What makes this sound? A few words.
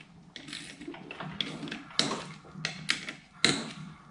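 hand tools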